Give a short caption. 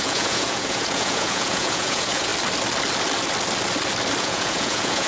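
A radio-controlled Velox model plane's engine passes overhead.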